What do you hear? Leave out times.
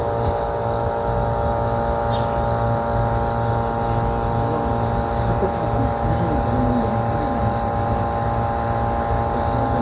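Insects chirring steadily, likely crickets.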